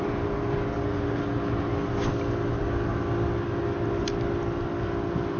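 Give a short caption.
Motorboat engine running with a steady drone.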